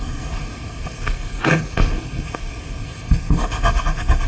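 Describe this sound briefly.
Pencil scratching on paper in light sketching strokes.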